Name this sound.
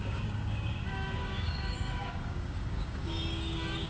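traffic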